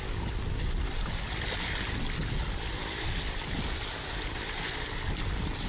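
Wind buffeting the microphone in gusts, over small waves washing on the shore.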